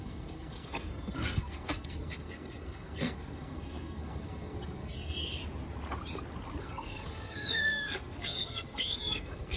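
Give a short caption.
Birds at a feeding spot: many short, high-pitched chirps scattered throughout, with a few sharp taps and a steady low wind rumble underneath.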